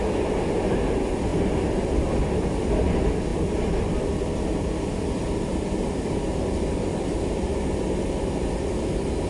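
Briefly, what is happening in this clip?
Steady running rumble of an elevated commuter train, heard from inside the carriage.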